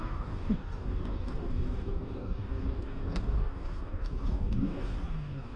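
Volkswagen VR6 six-cylinder engine in a Golf Cabrio pulling on the road, heard from inside the cabin. Its note rises gradually, and there is a sharp click about three and a half seconds in.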